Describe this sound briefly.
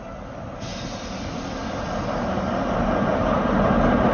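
Onboard sound of an HO-scale model SNCF BB 75000 diesel locomotive: the diesel engine running.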